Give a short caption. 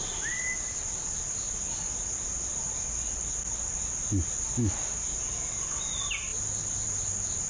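Steady, high-pitched drone of insects calling without a break.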